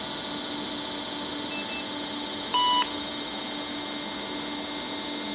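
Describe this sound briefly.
IBM PS/2 Model 50 computer running with a steady hum and whine.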